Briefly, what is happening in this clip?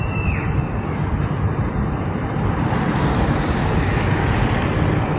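Steady low rumble of city traffic.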